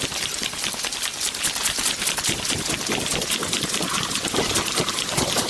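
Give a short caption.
Footsteps of a person walking at a steady pace on a dirt track, with a light crunch on each step.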